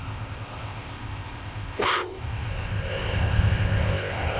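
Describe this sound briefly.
Diesel engines of maize silage machinery, forage harvesters and tractors, running steadily in several shots cut together, the engine note changing abruptly at each cut. A brief sharp knock comes late on.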